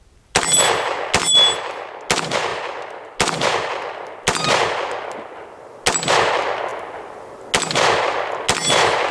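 Nine single shots from a CMMG Banshee AR pistol chambered in 5.7x28mm with a five-inch barrel, fired at a slow, uneven pace of about one a second, with a short pause near the middle. Each shot trails off in a long echo.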